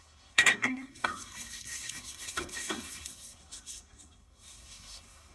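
Handling clatter as a green one-pound propane cylinder is fitted to the regulator of a portable propane grill: sharp metal clicks and knocks about half a second in and again near three seconds, with rubbing and scraping between them.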